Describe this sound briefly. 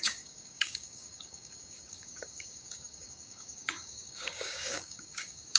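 Steady high chirring of crickets, with a man's chewing and mouth sounds as he eats, and a few sharp clicks.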